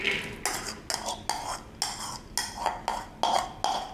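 Soaked chana dal being tipped from a ceramic bowl into an aluminium pressure cooker, heard as a string of sharp clicks and clinks, about three a second.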